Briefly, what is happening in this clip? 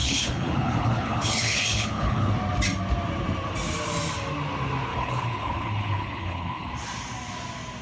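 Sydney Trains Waratah (A set) double-deck electric train braking into the platform: its traction motors whine down in pitch as it slows, with short hissing bursts. The sound fades as the train comes to a stop.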